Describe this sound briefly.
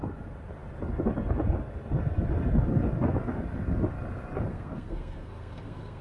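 Can-Am Maverick Sport 1000 side-by-side's V-twin engine running as it drives a rough dirt trail.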